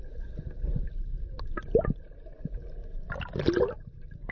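Muffled underwater sound of a swimming pool picked up by a camera held below the surface: a low rumble of moving water with gurgles and small knocks, a louder gurgling burst about three and a half seconds in, and a splash as the camera breaks the surface near the end.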